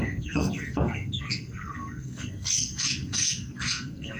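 Small birds chirping and squawking in quick, short calls, several a second, loudest about halfway through.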